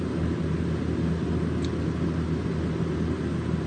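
Steady low hum of background room noise, with one faint click about two seconds in.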